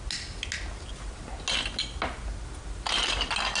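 Plastic LEGO DUPLO bricks clicking as they are handled and snapped together. A few separate sharp clicks come first, then a quick run of clattering clicks near the end.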